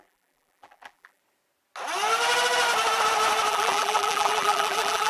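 Modified Nerf Rapidstrike's FK180-size motors, taken from a remote-control helicopter and run on a 7.4 V 2S LiPo, spinning up about one and a half seconds in to a loud, steady high whine while the blaster fires darts on full auto. A few faint clicks come before the motors start.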